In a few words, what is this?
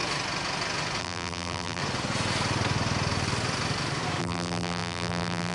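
vehicle engine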